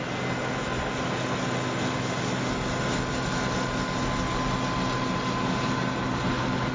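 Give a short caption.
John Deere 9550 combine running steadily under load while picking up and threshing swathed rye: a diesel engine and threshing machinery with a steady hum and several constant whining tones.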